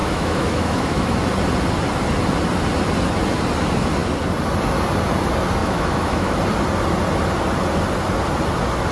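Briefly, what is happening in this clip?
Steady rushing cabin noise of a Boeing 787-8 airliner in flight, heard from inside the cabin, with most of its weight in the low end and no change throughout.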